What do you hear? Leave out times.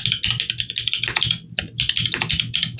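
Continuous fast typing on a NEO Keys Palette Carbon G67 custom mechanical keyboard with lubed Cherry MX Black Hyperglide linear switches on a carbon fiber plate, under PolyCaps keycaps. It is a dense run of keystroke clicks with a few brief pauses. The builder finds the carbon fiber case and plate mute the switches' higher-pitched clack.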